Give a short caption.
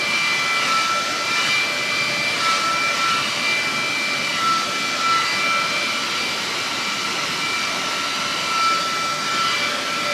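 Small handheld battery-powered fan running steadily: a faint whir of air with a thin, high motor whine that wavers on and off.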